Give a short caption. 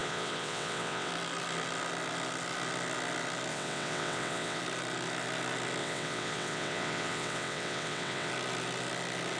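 Brushed 20-volt cordless impact driver hammering steadily under load as it drives a thick lag screw into wood through a 3/4-inch socket.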